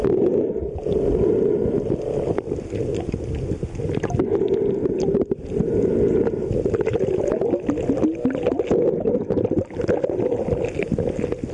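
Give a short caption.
Muffled underwater noise picked up by a camera under water.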